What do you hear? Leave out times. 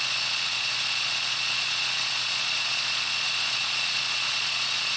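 Steady idling drone of a Detroit Diesel 4-71 engine sound, with a deep low hum.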